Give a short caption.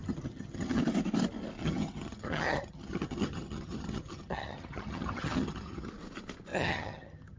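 Footsteps crunching irregularly over loose rocks, gravel and crusted snow at the water's edge.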